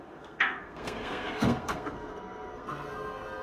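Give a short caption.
A sheet of cut hexagon labels is handled and a label peeled off its backing, giving a few sharp paper crackles and snaps, over the steady hum of a Graphtec CE7000-40 cutting plotter.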